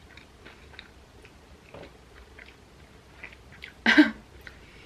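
Close-up mouth sounds of a person chewing a soft bao bun with deep-fried chicken: small scattered wet smacks and clicks. About four seconds in there is one short, much louder sound.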